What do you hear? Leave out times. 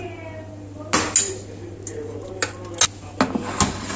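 Scattered clinks and knocks of cutlery against dishes, a dozen or so irregular strikes.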